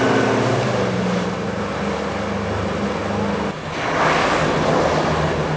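Outboard motor of a small open boat running steadily underway, with water rushing past the hull. About two-thirds through the sound changes abruptly and the rush of water grows louder.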